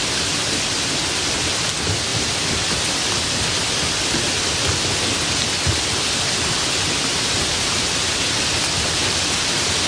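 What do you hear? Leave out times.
Steady rain falling: a constant, even hiss with a few slightly louder drop taps.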